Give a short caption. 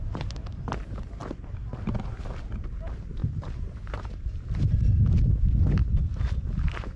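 Footsteps on a gravel path: irregular sharp crunches one after another.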